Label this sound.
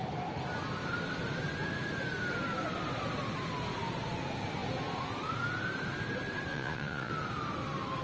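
siren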